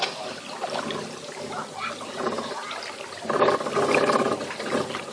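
Small boat outboard motor running steadily, swelling louder for about a second around three seconds in.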